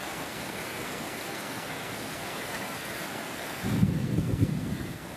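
Heavy tropical rain falling on a flooded yard and road, a steady hiss. Near the end a louder low rumble breaks in for about a second and a half.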